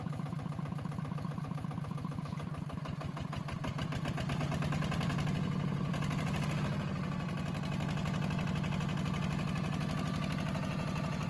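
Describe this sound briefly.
Single-cylinder diesel engine of a two-wheel walking tractor running under load with a rapid, even firing beat.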